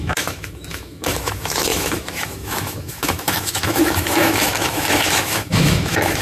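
Hands opening the packaging of a spare action-camera battery: scattered rustling and sharp clicks, the loudest about one and a half seconds in and again near the end.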